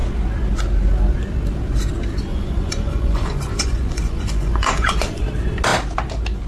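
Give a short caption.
Light plastic clicks and taps from miniature toy wheelie bins being handled, one with its hinged lid flipped open.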